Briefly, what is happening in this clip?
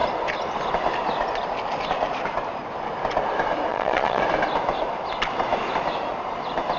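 A train passing.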